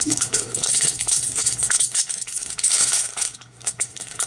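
Yu-Gi-Oh! booster pack's foil wrapper crinkling and tearing open by hand, a rapid run of sharp crackles with a short lull near the end.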